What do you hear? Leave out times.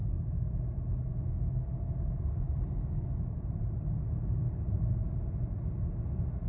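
2015 Hyundai Santa Fe engine, heard from inside the cabin, revved in Park.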